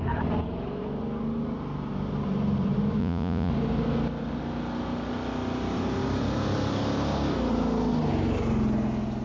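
Cammed small-block Chevy V8 in a square-body C10 pickup running through long-tube headers and turn-down exhaust while driving, loud and lumpy, with the engine note rising twice under moderate throttle.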